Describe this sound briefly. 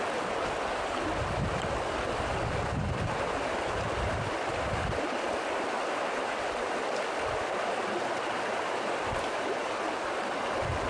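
Shallow, rocky brook running steadily over stones with an even babbling rush.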